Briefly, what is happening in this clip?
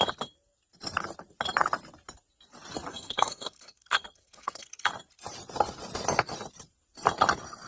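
Rough sledge-split building stones (pedra marroada) clinking and knocking against one another as they are handled, in bursts of quick, sharp, ringing clinks with short pauses between them.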